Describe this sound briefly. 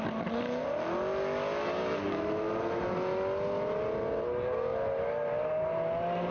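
Lamborghini Aventador V12 engines accelerating away.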